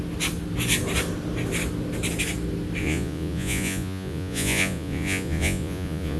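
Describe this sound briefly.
Sharpie felt-tip marker writing on paper: short, irregular scratchy strokes in quick clusters, with a few pauses between them, over a low steady hum.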